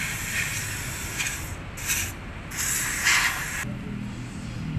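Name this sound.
aerosol spray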